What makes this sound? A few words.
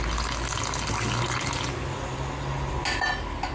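pouring water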